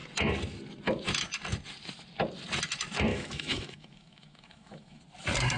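Socket ratchet clicking in short, irregular strokes as a differential drain bolt is wound in tight, with light metallic clinks. The clicking stops about four seconds in, and a brief scuffling noise follows near the end.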